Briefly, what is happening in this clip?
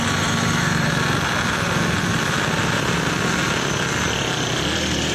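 Electric countertop blender motor running steadily, blending grapes and milk into a milkshake.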